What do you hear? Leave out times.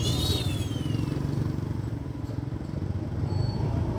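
Motorcycle engine running steadily at low speed.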